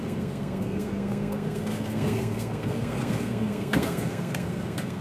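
Double-decker bus engine and drivetrain running under way, heard from the upper deck as a steady low drone that dips slightly in pitch about three and a half seconds in. A single sharp knock or rattle follows just after.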